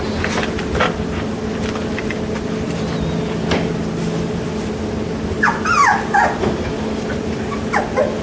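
Miniature American Shepherd puppy whimpering: a quick run of short, high whines falling in pitch about five and a half seconds in, then two more brief whines near the end.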